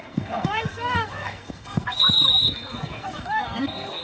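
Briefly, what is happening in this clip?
Voices shouting and talking from the sidelines of a football game, with short, shrill whistle blasts.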